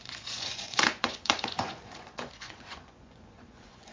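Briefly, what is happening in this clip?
Clear plastic wrap and foam netting crinkling and tearing as small hands pull them off a wrapped young coconut. The crackling comes in bursts.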